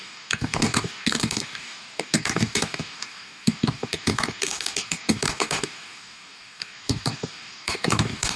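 Typing on a computer keyboard: quick runs of keystrokes in bursts, broken by short pauses.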